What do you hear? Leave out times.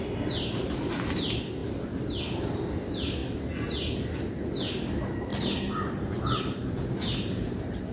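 A chick peeping.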